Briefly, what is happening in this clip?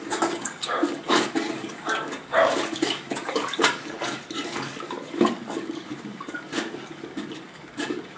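Rubber plunger being worked in water.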